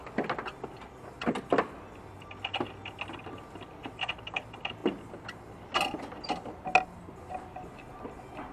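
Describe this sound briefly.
Irregular knocks, clicks and clunks of plastic-bodied go-karts being handled as drivers climb out of them, with a few sharper clinks.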